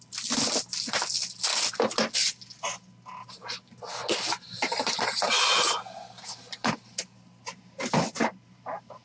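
Plastic shrink wrap crinkling and tearing as a trading-card box is unwrapped and opened, heard as a run of short crackling rustles and clicks.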